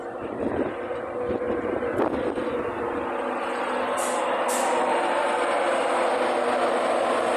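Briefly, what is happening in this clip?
Class 91 electric locomotive arriving at the head of an InterCity 225 train, growing steadily louder as it draws alongside and slows. A whine falls slowly in pitch over a steady hum.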